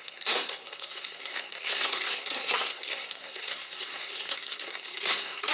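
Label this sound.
plastic bag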